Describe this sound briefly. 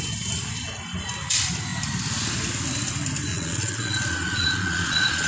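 A low steady rumble like motor traffic underlies a thin metal blade scraping and prying at the glued rim of a Bose 301 Series IV woofer, working the cone's surround loose from its frame.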